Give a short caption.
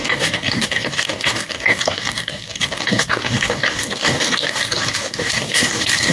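Dog licking and lapping wet food from a plastic bowl: steady wet smacking and tongue clicks, with a few louder clicks now and then.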